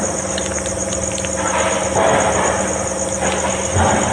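Crickets chirping steadily in a fast even pulse, over a low hum. Two soft rushing noises stand out above them, about two seconds in and again near the end.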